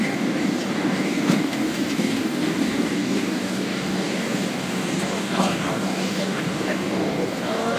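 Steady hum of an airliner cabin's air conditioning inside a parked Boeing 767 during boarding, with background chatter of passengers and a few faint clicks.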